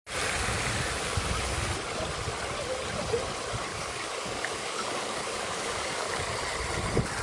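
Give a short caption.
Steady rush of water falling from a water-curtain feature and splashing into a swimming pool.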